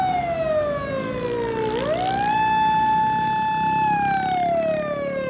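Japanese police car siren wailing: its tone slides slowly down, sweeps quickly back up about one and a half seconds in, holds high, then slides slowly down again near the end. A low steady rumble sits underneath.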